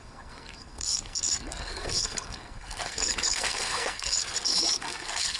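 Water splashing in a series of short splashes, roughly one a second, from about half a second in until near the end.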